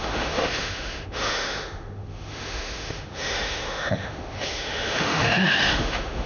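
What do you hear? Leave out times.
A man breathing heavily and unevenly in a run of noisy breaths, with three louder, sharper breaths standing out.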